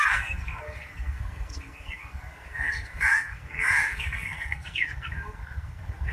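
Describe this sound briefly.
Crows cawing.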